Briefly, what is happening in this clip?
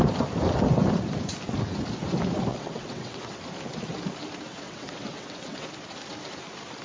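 Steady rain with rolling thunder.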